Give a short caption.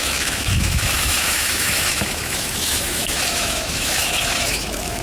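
Gloved hands rubbing and smearing a thick wet herb paste into a raw whole goat carcass, giving soft squelching and scraping. Birds call around it.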